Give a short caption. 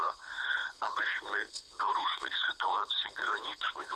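Continuous speech with the sound of a radio broadcast.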